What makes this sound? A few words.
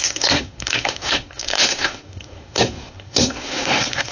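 slime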